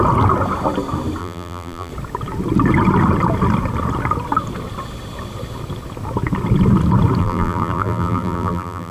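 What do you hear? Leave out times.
Scuba diver breathing through a regulator underwater.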